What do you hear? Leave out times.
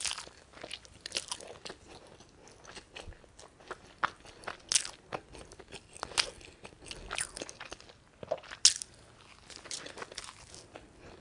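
A mouthful of plain white bread being bitten and chewed close to the microphone, with irregular sharp mouth clicks throughout.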